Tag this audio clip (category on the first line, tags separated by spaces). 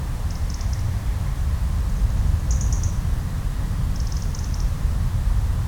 Soundscapes > Nature
raspberry-pi nature soundscape field-recording phenological-recording meadow alice-holt-forest natural-soundscape